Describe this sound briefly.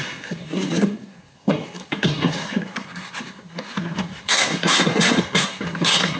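Small low-clearance ratchet clicking in short strokes as a 10mm nut is run down on a car's lower brake vent.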